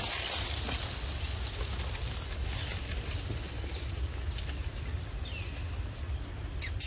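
Outdoor ambience: a steady high-pitched insect drone over a low wind rumble, with a few rustles at the start and a quick run of four or five sharp clicks near the end.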